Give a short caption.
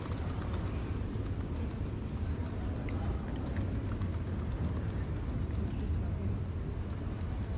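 Busy railway station concourse ambience: a steady low rumble under the indistinct chatter of a walking crowd, with faint scattered ticks and clatter.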